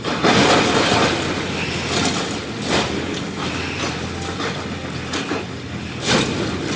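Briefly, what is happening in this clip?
Cat excavator running as it breaks away the base of a concrete silo.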